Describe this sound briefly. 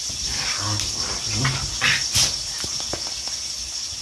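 Two dogs playing rough with a rope toy on a tiled floor: scuffling, with scattered knocks and clicks.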